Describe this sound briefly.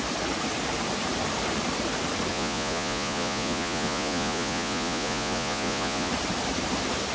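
A small forest stream running steadily over rocks, trickling down a low cascade.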